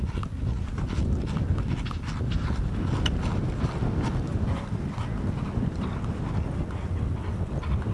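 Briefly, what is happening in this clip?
Polo ponies galloping on turf: quick, irregular hoofbeats over a steady low rumble.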